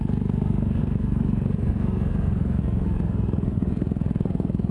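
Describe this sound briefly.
Motorcycle riding along at a steady pace, its engine running under a constant low rumble of wind and road noise on the camera's microphone.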